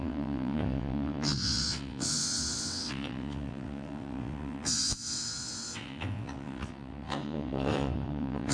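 CO2 MIG welding arc on thin steel: short bursts of crackling hiss about one and a half and four and a half seconds in, as tack welds are struck, then a longer weld starts near the end. A steady low machine hum and a few clicks and knocks run between the bursts.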